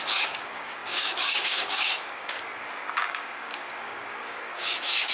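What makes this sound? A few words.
hand sanding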